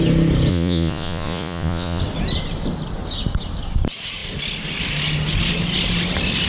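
Outdoor street-and-park ambience: small birds chirping over a steady engine hum that cuts off about half a second in, then general traffic noise, with a few sharp clicks.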